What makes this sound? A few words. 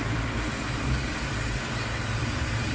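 rumble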